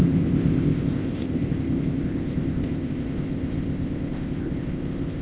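Steady low roar inside the passenger cabin of a Boeing 737-700: the CFM56-7B engines and the airflow over the fuselage in the climb after takeoff.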